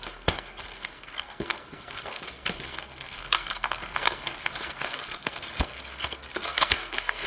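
Cardboard and plastic retail packaging handled by hand as the box is opened and its inner tray slid out: rustling and crinkling with scattered sharp clicks and taps.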